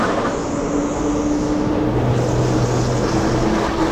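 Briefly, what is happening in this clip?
Electric go-kart driving on the track, heard from on board.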